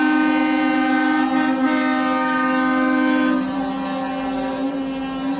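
Truck air horns sounding in long, steady overlapping blasts, at least two held pitches at once; one drops out about three and a half seconds in and the rest carry on a little quieter.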